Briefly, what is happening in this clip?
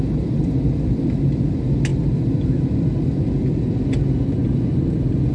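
Airliner cabin noise during the final approach and landing: a steady, loud low rumble of the jet engines and airflow heard from a seat by the wing.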